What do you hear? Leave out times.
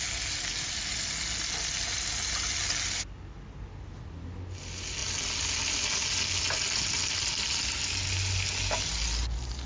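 Village chicken pieces sizzling steadily as they fry in hot olive oil, with a few light clicks of tongs turning them.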